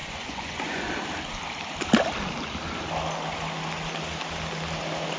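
Steady hiss of rain falling on the surface of a slow creek, with one brief sharp sound about two seconds in.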